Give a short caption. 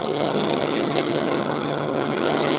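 H0-scale model train running along the layout track, a steady rolling rumble that swells and holds, with a few faint clicks, over a background of hall chatter.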